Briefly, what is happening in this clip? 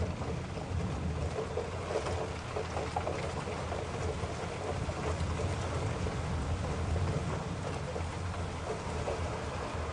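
Car driving through rain on a wet road: a steady low rumble of engine and tyres under a hiss of rain and water spray.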